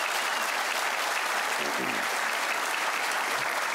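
Auditorium audience applauding steadily.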